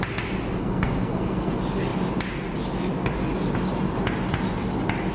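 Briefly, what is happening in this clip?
Chalk writing on a blackboard: scratchy strokes with frequent sharp taps as the chalk meets the board, over a steady low hum.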